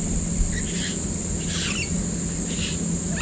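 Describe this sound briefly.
Wild birds feeding on a lawn give scattered short chirps and calls.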